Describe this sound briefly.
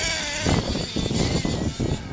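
Small nitro engine of a radio-controlled monster truck revving up and down as it is driven, its high pitch rising and falling with the throttle throughout.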